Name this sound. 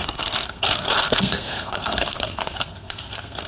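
plastic bag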